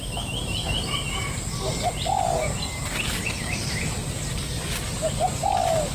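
Spotted dove cooing twice, each call a couple of short low notes and then a longer falling coo. Small birds chirp faintly and high in the background.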